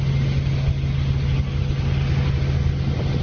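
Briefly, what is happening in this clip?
Helicopter engine and rotor drone heard from inside the cabin in flight: a loud, steady low hum whose pitch holds constant throughout.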